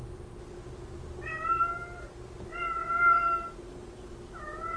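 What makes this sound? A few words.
cat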